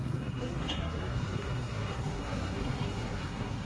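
Busy street ambience: a steady low rumble of road traffic and a nearby minibus, with the indistinct chatter of people around.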